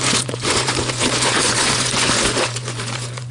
Sound effects > Natural elements and explosions
Dragging/digging at rocks and leaves
The sound of someone digging through undergrowth, rocks and leaves
digging, movement, dirt, rocks, leaves, drag, tearing